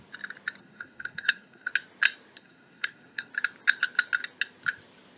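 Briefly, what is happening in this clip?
Handling noise.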